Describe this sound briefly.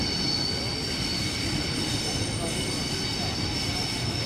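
Double-deck electric suburban train moving slowly through the station, its steel wheels squealing on the rails in several steady high-pitched tones over a low rumble.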